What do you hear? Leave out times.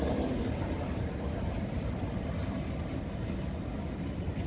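Steam-hauled passenger train passing through a station.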